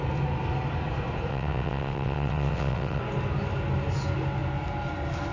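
Dubai Metro electric train running, heard from inside the car: a steady rumble with a faint whine above it.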